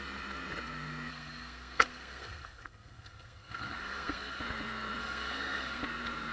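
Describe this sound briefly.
Polaris Sportsman 850 ATV's parallel-twin engine running at low revs under load while it pushes snow with a plow, its pitch rising and falling as the throttle changes. A few sharp knocks come through.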